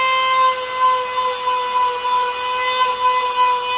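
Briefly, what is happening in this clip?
A small high-speed power tool running with a steady high whine. Its pitch sags a little and the sound turns rough and uneven as it bears on the work.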